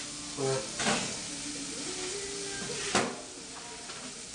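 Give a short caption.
Rummaging in a lower kitchen cabinet: scattered knocks and clatters as the cabinet door and the things inside are moved about.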